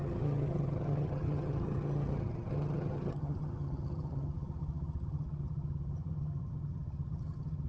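Bajaj Dominar's single-cylinder engine running at low speed, its exhaust pulsing rapidly and evenly. The sound changes abruptly about two and a half seconds in.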